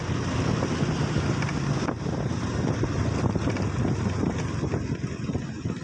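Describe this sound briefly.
Steady vehicle running noise with wind rushing over the microphone while travelling along a road.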